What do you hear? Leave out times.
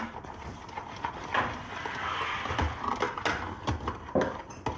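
Wire whisk beating milk and raw egg in a plastic tub: fast, irregular clicking and tapping of the tines against the tub's sides over the churning liquid.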